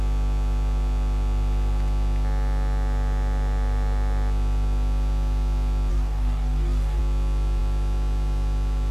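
Steady electrical mains hum with a buzz in the commentary audio feed, unchanging throughout, typical of a ground loop in the sound system.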